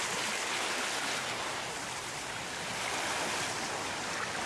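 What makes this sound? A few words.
surf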